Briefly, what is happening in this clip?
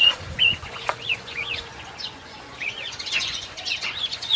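A group of ducklings peeping in quick runs of short, high calls, with small splashes and clicks as they paddle and dabble among floating leaves in a basin of water.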